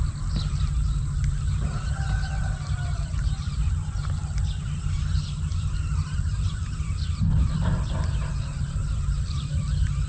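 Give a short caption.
Open rural outdoor ambience: a steady low rumble with faint bird chirps.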